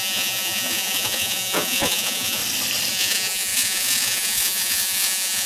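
Melted butter and jarred minced garlic sizzling in a small saucepan: a steady frying hiss, with two quick taps about one and a half seconds in.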